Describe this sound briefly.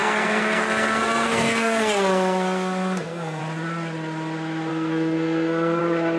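2.0-litre turbocharged four-cylinder World Rally Car engine at high revs as the car comes fast along a gravel road, with a hiss of tyres on the gravel.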